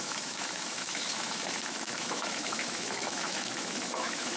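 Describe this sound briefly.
Flour-coated fish pieces frying in a pan of hot oil.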